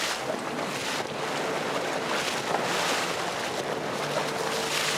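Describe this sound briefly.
Strong wind buffeting the microphone in surging gusts over choppy sea, with a faint steady hum underneath.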